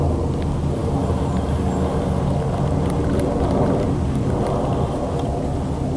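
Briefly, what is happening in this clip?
Steady low hum of a bass boat's motor running, with a few faint clicks over it.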